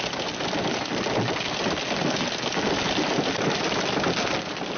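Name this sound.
hail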